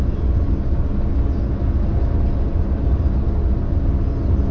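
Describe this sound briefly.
A car ferry's engines running, heard from the open deck: a steady low drone with a hum of several steady tones that does not change, as the ship moves slowly close to the harbour.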